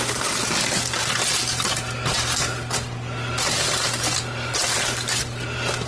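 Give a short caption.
Aluminum foil crinkling and rustling as a crumpled foil packet of fire-roasted potatoes is handled and pulled open.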